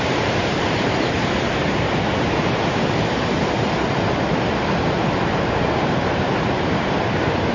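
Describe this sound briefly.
Ocean surf: a steady, unbroken wash of breaking waves with no single crash standing out.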